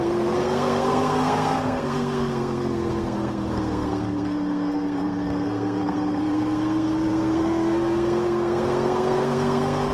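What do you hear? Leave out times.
Race car engine heard from inside the cockpit at racing speed, its pitch climbing and dipping several times as the throttle is worked.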